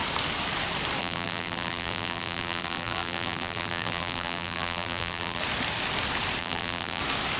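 Steady hiss of water splashing and spraying in a shallow pool, with a low rumble beneath.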